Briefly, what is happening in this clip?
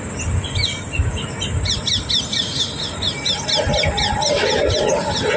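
Several small birds chirping and trilling in short repeated phrases.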